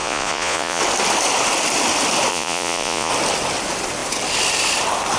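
Sea waves washing over shore rocks: a surge that swells to a peak about one and a half seconds in and eases off, with a smaller wash near the end.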